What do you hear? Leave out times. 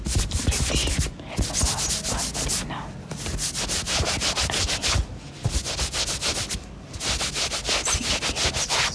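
Fingers rubbing and scratching through hair on the scalp during a head massage.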